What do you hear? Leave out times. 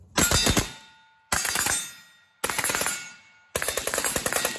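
Suppressed 7.5-inch 5.56 piston AR-15 short-barrelled rifle with a SilencerCo Saker K, fired fast through a Franklin Armory binary trigger.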